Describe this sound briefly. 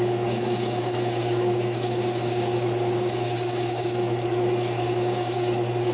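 Metal lathe running steadily with a hum while the tool takes a light facing cut across the base of a Stihl 031 chainsaw cylinder.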